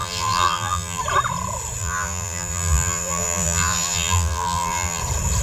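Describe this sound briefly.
Lions growling during a mating attempt, as the male mounts a lioness: a steady low rumble with short snarls over it. Small birds chirp now and then.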